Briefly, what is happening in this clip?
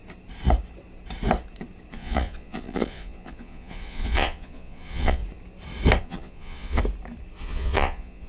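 A chef's knife chopping a bar of white chocolate into shavings on a bamboo cutting board.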